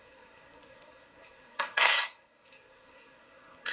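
Skateboard truck hardware handled while a wheel is taken off the axle: a click, then a short metallic clink-clatter about two seconds in, and another click near the end.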